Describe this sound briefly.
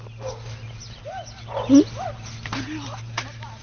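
Children's short yelps and shouts during a foam pool-noodle fight.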